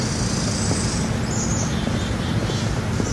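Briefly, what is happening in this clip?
Outdoor ambience: a steady low rumble with a faint hum, over which small birds give short, high chirps scattered throughout.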